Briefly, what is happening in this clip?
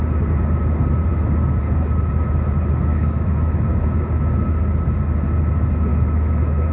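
Steady road and engine noise inside a car cruising on a highway, dominated by a low drone.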